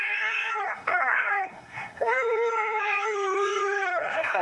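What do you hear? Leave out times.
Baby crying: long, high, steady wails with gasping breaths between them, one long cry after a short break.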